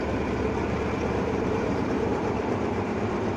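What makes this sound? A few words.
train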